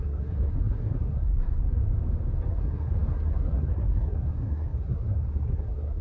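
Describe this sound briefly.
Car driving along a dirt track, heard from inside the cabin: a steady low rumble of engine and tyres.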